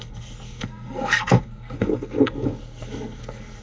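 Fiskars sliding-blade paper trimmer cutting a strip of paper: a rising sliding sound as the blade carriage is run along the rail, ending in a sharp loud click, followed by a few softer scrapes and knocks.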